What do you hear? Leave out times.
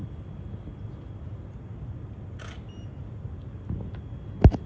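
Camera shutter clicks from several photographers' cameras and phones, over a low steady room hum.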